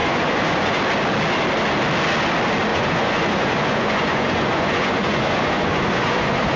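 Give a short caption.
Intermodal freight train cars rolling past on the rails: a loud, steady rush and rumble of wheels on track.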